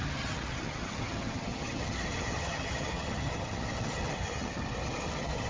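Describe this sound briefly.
Freight train of container wagons, hauled by a JR Freight EF200 electric locomotive, passing close by at speed: a continuous rumble and clatter of wheels on rail.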